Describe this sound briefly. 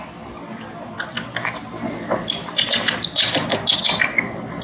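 Infant macaque squeaking.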